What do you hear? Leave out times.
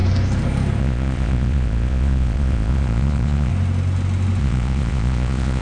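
Single-engine light aircraft's piston engine and propeller running steadily at low power, heard from inside the cockpit. The engine note shifts up or down in steps a few times as the throttle is moved while the aircraft rolls along the runway and taxis.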